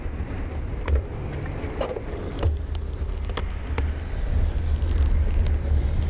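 Ride noise on a camera mounted on a moving bicycle: a steady low rumble of road and wind on the microphone, with several sharp knocks and rattles as the bike goes over bumps in the road. The rumble grows louder in the second half.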